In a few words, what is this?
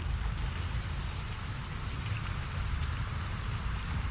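ambient noise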